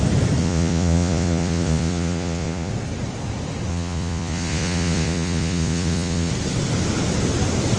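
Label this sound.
ocean waves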